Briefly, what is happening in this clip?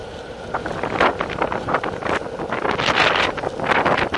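Wind buffeting the camera's microphone at downhill cycling speed, rushing in irregular gusts that swell and fade.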